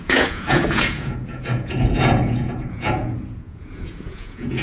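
Several short scrapes and rubs of metal being handled: the dump cart's spring-loaded steel dump latch worked by hand, which has come apart where a clip fell out.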